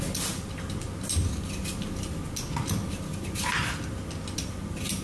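Potatoes being cut and peeled by hand: a kitchen knife clicking down through potato onto a cutting board and a peeler scraping the skin, in irregular light clicks and scrapes. A faint low steady hum underneath.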